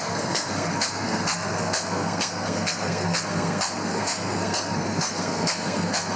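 Fully automatic high-speed paper bag making machine running, its mechanism clattering in a steady rhythm of about two strokes a second over a steady low hum.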